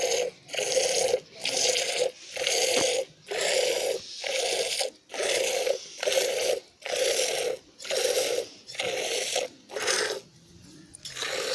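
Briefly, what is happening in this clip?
Goat being milked by hand.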